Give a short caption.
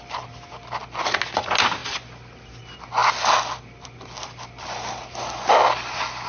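Pages of a large picture book being turned by hand: paper rustling and sliding.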